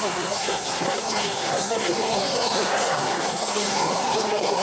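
Scattered short, high bird chirps over a steady hiss of outdoor background noise, with a thin, high, unbroken tone running underneath.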